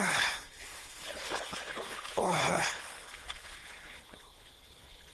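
A hooked carp splashing at the water's surface as it is drawn in on the line, with two short wordless exclamations from the angler, one at the start and another about two and a half seconds in.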